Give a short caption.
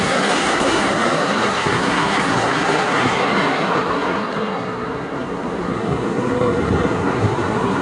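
Empty double-deck car-carrier freight wagons rushing past.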